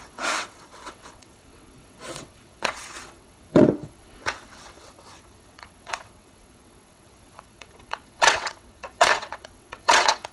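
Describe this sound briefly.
Scattered small clicks and handling scrapes.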